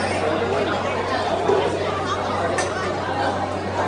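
Indistinct chatter of many guests in a large banquet hall, no single voice standing out, over a steady low hum.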